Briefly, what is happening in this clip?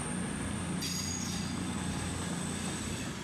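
CrossCountry Class 221 Super Voyager diesel-electric multiple unit departing and accelerating past.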